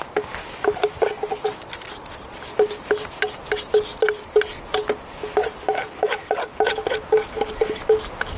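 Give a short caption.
Spoon knocking and scraping quinoa out of a metal Trangia saucepan: a quick, irregular run of sharp knocks, each with a short ringing tone from the pot.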